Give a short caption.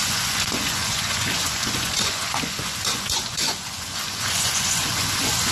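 Blended chili spice paste sizzling as it is sautéed in hot oil in a pan, a steady frying hiss.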